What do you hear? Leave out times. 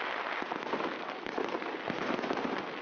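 Aerial firework shells bursting in a busy display, one bang after another with no break.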